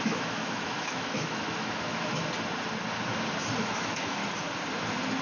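Steady machinery noise on a factory floor around a servo press, with a few faint clicks.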